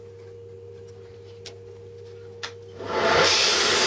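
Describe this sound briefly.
Light clicks and knocks of a wooden drill-bit sharpening jig being handled on a workbench, over a steady low hum.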